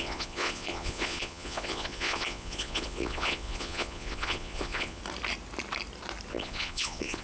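Close-miked chewing of a mouthful of sushi roll: a run of small, irregular mouth clicks and crunches.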